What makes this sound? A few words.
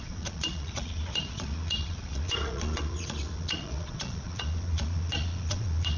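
clicks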